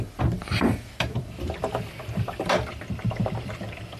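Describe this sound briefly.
Water sloshing and splashing inside the turning drum of a toy Miele washing machine on a cleaning cycle, with irregular knocks and clicks.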